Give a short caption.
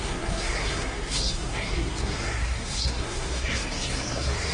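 Small birds chirping now and then over a steady low outdoor rumble, with a few short clicks.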